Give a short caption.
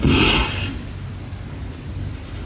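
Cotton embroidery thread being pulled through stamped 14-count cross-stitch fabric.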